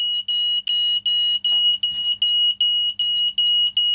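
Optical smoke alarm's piezo sounder beeping its alarm, a high-pitched tone pulsed about three times a second, which cuts off abruptly near the end. The alarm has been set off by light reflected off the unit's own piezo disc held over the opened optical sensing chamber.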